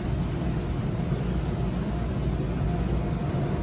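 Automatic tunnel car wash heard from inside the car: a steady rush of water spraying and streaming over the windshield and body, over a deep, even rumble.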